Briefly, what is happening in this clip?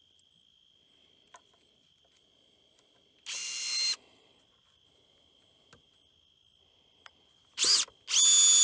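Cordless drill driving screws through a pressure-treated 2x8 stair tread into the stringer.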